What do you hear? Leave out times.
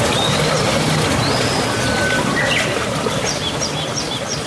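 Birds chirping in short calls over a steady rush of running water.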